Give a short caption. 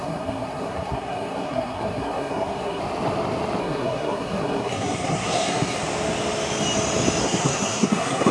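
Electric trains in a station: the hum and rumble of a train's traction motors as it runs in and slows.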